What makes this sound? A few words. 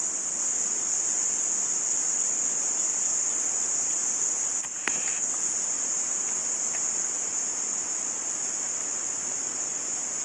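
insects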